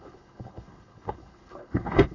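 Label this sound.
camera handling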